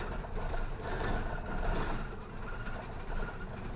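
City bus engine running with road and tyre noise, heard from inside the cabin at the front as the bus drives along.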